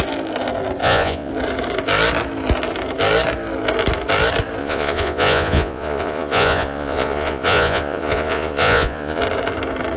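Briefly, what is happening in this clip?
Ford Mustang engine and exhaust revved hard while parked.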